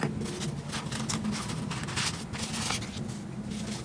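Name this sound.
paper handling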